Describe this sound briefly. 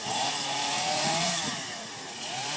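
Gas chainsaw carving into a wooden sculpture.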